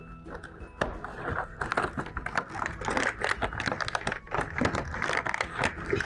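Cardboard advent calendar door being pried and torn open by hand: a sharp snap about half a second in, then a long run of cardboard crackling and rustling.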